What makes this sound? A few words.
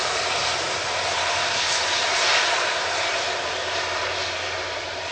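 jet airliner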